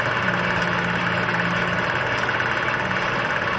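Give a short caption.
16 mm film projector running: a steady mechanical hum and hiss.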